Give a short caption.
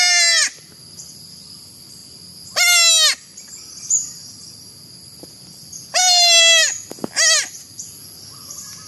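Baby goats (kids) bleating: about ten short, high-pitched bleats at irregular intervals, a few of them longer and wavering. A steady high-pitched hum runs underneath.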